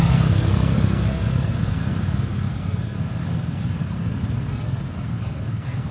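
A motor vehicle's engine running steadily as a low hum, loudest at the start and slowly fading.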